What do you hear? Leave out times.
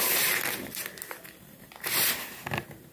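Origami paper rustling and crinkling as it is handled and folded, in several short quiet bursts with a few light clicks.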